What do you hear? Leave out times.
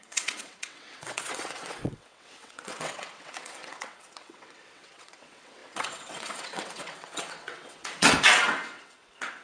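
Irregular crunching and scuffing footsteps on grit and rubble over a concrete floor, in a small bare room.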